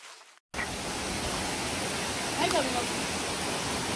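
Steady rushing noise of a waterfall, cutting in abruptly about a second in after a short click and a moment of silence. A brief voice sound breaks through it midway.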